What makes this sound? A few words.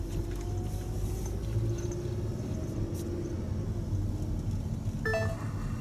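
car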